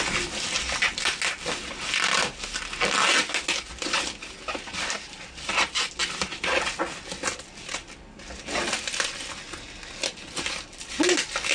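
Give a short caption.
Bubble wrap and plastic wrapping crinkling and rustling as hands pick at and peel tape off a wrapped cardboard box, in irregular bursts with a few louder tearing rips.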